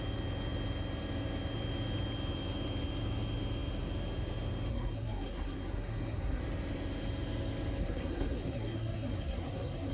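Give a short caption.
Steady drone of a helicopter in flight, heard from inside the cabin: rotor and turbine noise with a thin, constant high whine.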